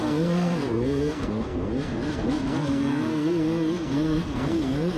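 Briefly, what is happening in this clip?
Dirt bike engine revving up and down as the bike is ridden along a sandy trail, heard from on the bike.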